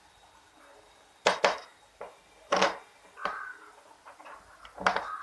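Several faint, short sticky squelches and clicks as hands press and squish glue slime in a plastic bowl.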